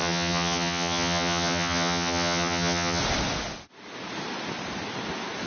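Waterfall cascading over rocks: a steady rush of falling water. It breaks off sharply about three and a half seconds in and carries on softer.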